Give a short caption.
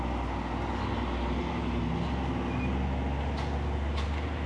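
Road traffic with a heavy diesel engine running close by: a steady low drone under the hiss of passing vehicles.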